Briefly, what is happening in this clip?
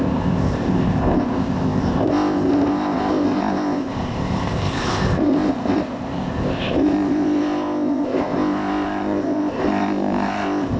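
Motocross bike engine ridden hard, its pitch climbing and dropping again and again as the throttle is worked and gears are changed, with wind noise on the microphone.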